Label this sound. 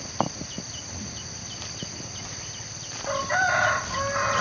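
rooster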